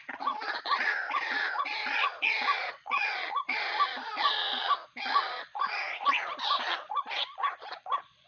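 White-breasted waterhens calling: a steady run of short notes, about two a second, over a busy chorus of other calls that thins out near the end.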